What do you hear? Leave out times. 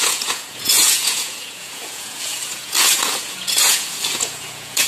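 Green coconut palm frond rustling and its leaflets tearing in short, sharp bursts as they are stripped from the frond.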